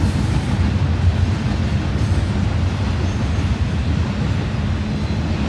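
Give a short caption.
Diesel freight train passing at speed.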